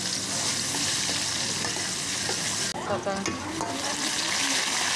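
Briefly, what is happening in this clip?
Chopped onion sizzling in hot oil in an aluminium karahi, with a metal spatula stirring and scraping against the pan in short clicks.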